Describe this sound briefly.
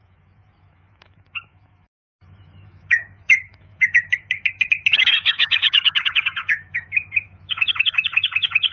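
Yellow-vented bulbul calling.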